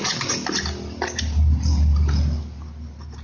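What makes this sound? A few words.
scraping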